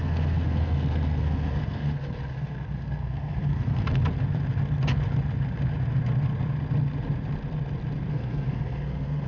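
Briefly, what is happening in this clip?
Racing go-kart engines running hard at speed around the track, their pitch rising and falling with throttle and speed through the corners.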